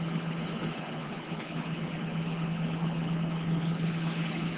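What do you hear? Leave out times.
A BN5-12 progressive cavity pump, driven by an electric motor on a variable-frequency drive, running in reverse while pumping thick, 4000 cSt HiTEC fluid.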